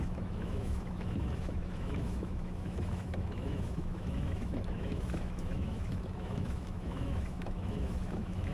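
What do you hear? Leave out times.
Kayak under way on open ocean water: wind buffets the microphone over water sounds and a steady low hum.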